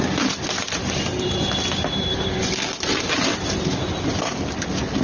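Packing tape being torn and pulled off a cardboard carton, with the cardboard rustling: several short, irregular ripping and crinkling noises.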